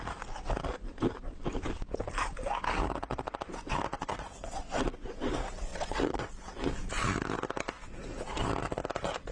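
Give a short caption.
Chunks of white ice being bitten and crunched between the teeth, close to the microphone, in a steady run of crisp bites and scraping crunches.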